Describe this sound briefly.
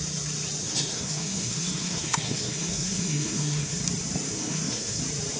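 Steady outdoor background noise: a high hiss over a low hum, with no distinct calls.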